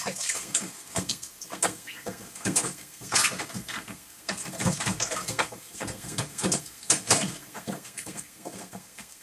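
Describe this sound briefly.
Seawater splashing and sloshing in irregular short bursts around a small fishing boat.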